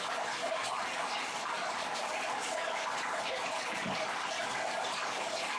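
Steady trickling, splashing water in a turtle tank, with many small irregular splashes and bubbles throughout.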